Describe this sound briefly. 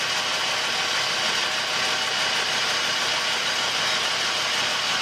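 Colchester metal lathe running steadily with its gear whine while a ball-turning attachment cuts a spinning copper bar into a ball.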